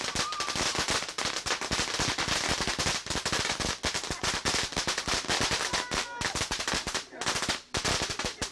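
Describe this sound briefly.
A long string of firecrackers going off in rapid, continuous crackling pops.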